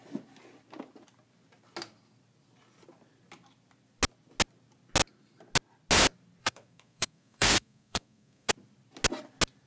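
Digital recording glitch: sharp, loud pops evenly spaced about two a second, starting about three and a half seconds in, after a few faint handling rustles.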